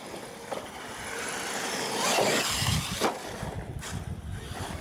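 Radio-controlled monster trucks running on a dirt track: motors and tyres on loose dirt, growing louder from about a second in, with a low rumble from about three seconds in and a couple of sharp knocks.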